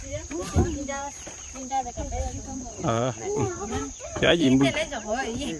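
A steady high-pitched drone of insects, with people talking close by over it on and off.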